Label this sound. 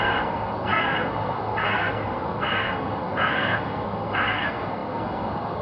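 bird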